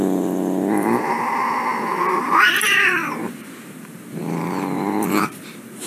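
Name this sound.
cat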